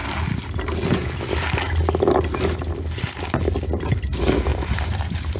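Wet squishing of pomegranate arils crushed and kneaded by gloved hands in a plastic colander, with many small crackles as the arils burst and juice is pressed out.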